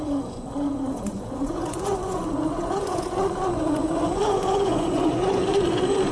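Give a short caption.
Electric motor and geared drivetrain of an RC crawler on a Boomracing Defender 110 chassis whining as it crawls.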